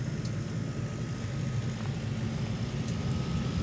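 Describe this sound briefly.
Generator set at a construction site running steadily, a continuous low engine hum.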